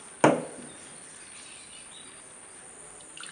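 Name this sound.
pouring water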